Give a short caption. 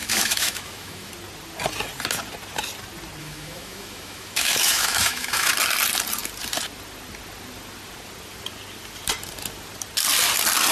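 Paper and card packaging of a watch box being handled and unpacked: tissue paper and cards rustling and crinkling in three main bursts.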